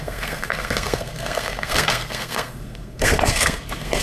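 Thick plastic MRE outer bag crinkling and rustling as it is pulled open and its contents slide out, with a few sharper clacks of cardboard cartons about two and three seconds in.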